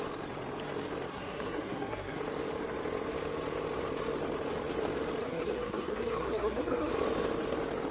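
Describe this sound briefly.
A motor vehicle's engine running steadily while travelling along a rough dirt and gravel road.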